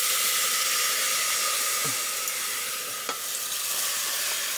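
Food dropped into hot oil in a cooking pan, starting to sizzle loudly all at once and then slowly settling, with one light click of a utensil partway through.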